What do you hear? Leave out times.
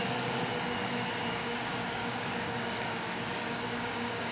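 Massey Ferguson 375 tractor's diesel engine running steadily under load while driving the excavator arm's hydraulics, with a steady whine over the engine drone.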